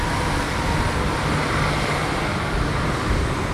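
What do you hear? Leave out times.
City street traffic.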